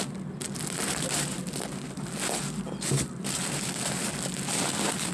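Plastic bag and bubble wrap crinkling in irregular crackles as a taped-up bag is worked open by hand.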